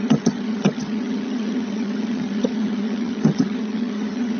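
A few separate computer keyboard keystrokes: three in the first second, a faint one near the middle and a quick pair a little later, over a steady low electrical hum.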